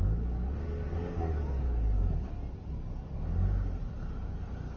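Low rumble of a Honda Civic sedan creeping slowly at close range, engine and tyres, swelling three times and easing off near the end.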